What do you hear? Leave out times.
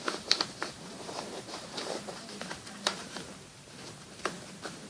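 A sheet of paper being folded and creased by hand: faint rustling and soft crackles.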